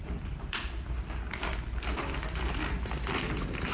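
Plastic PET bottle squeezed in the hands, giving a run of irregular crackles and crinkles from about a second in, over a low steady room hum.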